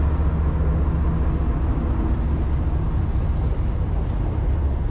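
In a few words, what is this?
diesel locomotive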